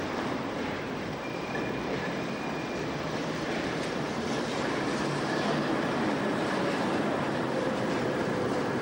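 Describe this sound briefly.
Tatra T3 trams running past at close range, with a steady rumble of wheels on rails.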